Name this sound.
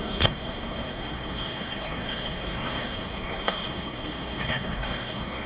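insects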